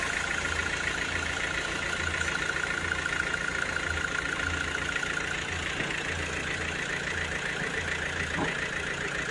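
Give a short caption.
A band sawmill's engine running steadily at idle between cuts, with a few faint knocks.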